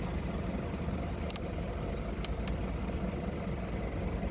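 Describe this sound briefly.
Scania R truck's diesel engine idling steadily.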